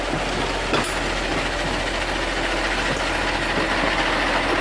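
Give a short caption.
DGS 62-PLS dynamic track stabilising machine and its trailing coach passing close by.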